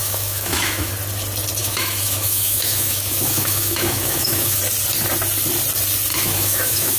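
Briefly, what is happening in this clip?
Sliced tomatoes sizzling as they are stirred into frying onion, ginger-garlic and green chilli masala in a pressure cooker pot, the ladle scraping and clicking against the pot.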